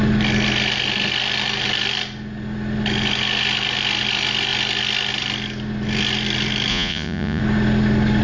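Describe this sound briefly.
Wood lathe running with a steady motor hum while a hand-held scraper shaves a spinning wooden sphere, a hissing cut that comes and goes in passes with brief lulls as the tool is moved around the ball. This is the light finishing cut that trues up the sphere.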